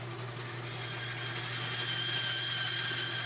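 A small motor running steadily with a whirring sound: a low hum under several steady high-pitched whines and a hiss, fading in at the start.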